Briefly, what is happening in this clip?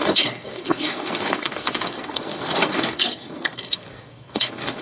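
Dishes and cooking utensils being handled: irregular sharp clinks and knocks.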